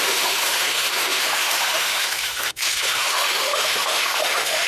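Water poured in a steady stream from a stainless steel bowl into a large stockpot of braising liquid, splashing as it lands; the sound cuts out for an instant a little under three seconds in.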